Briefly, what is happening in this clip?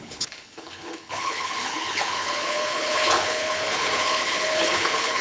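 Cordless stick vacuum cleaner starting after a couple of small clicks.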